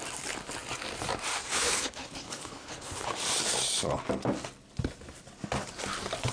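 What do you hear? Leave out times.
Cardboard box and plastic wrapping rustling and crinkling as a power strip is slid out of its box and unwrapped, with a few light knocks of the box on the desk.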